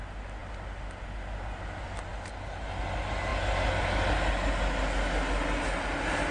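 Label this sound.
freight train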